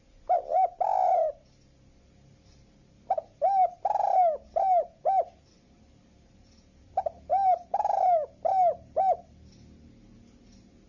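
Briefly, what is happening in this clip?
Spotted dove cooing.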